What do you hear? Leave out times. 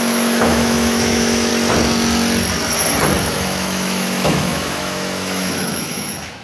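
Electric demolition hammer chiselling a trench into a concrete floor, running in long spells with a few short pauses.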